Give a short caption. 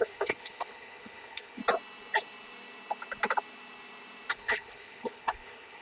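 Eating and table noises.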